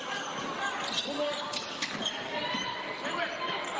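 A basketball bouncing on a hardwood court during live play, with sneakers squeaking and arena crowd noise around it.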